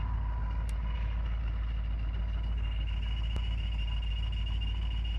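Supercharged 7-litre Hemi V8 of a Jeep Grand Cherokee SRT8 idling: a deep, even rumble with a steady high whine over it.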